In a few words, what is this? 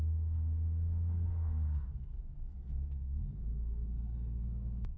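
car engine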